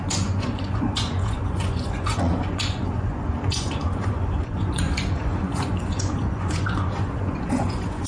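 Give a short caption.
Close-miked mukbang eating sounds: two people chewing rice, adobo, fried chicken and pineapple eaten by hand, with wet lip smacks and many small clicks, a few of them louder. A low steady hum sits underneath.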